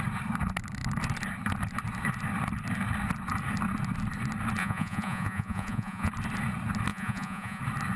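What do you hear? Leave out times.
Dog sled gliding over a snow trail: a steady scraping hiss of the runners on the snow over a low rumble, with frequent small knocks as the sled jolts along.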